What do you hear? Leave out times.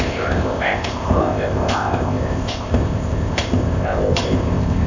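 Indistinct voices of people talking in the background over a steady low hum, with a faint regular ticking throughout.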